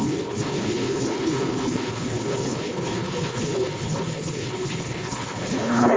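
Red deer stags roaring at a distance: faint, drawn-out calls whose pitch falls, over a high, rhythmic chirping of about three pulses a second. Near the end a louder, closer roar swells up.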